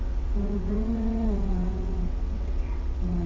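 A person humming a slow tune quietly, with held notes that rise and fall gently: one phrase starting about half a second in and another beginning near the end. A steady low hum runs underneath.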